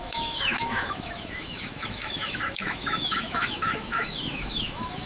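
Egg shells cracked against the rim of a steel bowl: several sharp taps, the loudest just after the start. Chickens keep calling throughout in a string of short, high, falling notes.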